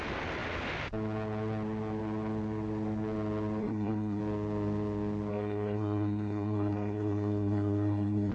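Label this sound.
aircraft engine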